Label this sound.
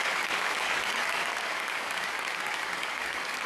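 applause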